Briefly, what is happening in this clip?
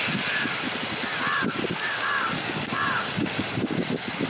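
A metal spatula knocking and scraping against a pot as a thick crab curry is stirred, with birds calling in short bursts in the background over a steady hiss.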